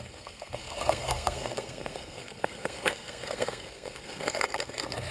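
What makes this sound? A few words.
handling noise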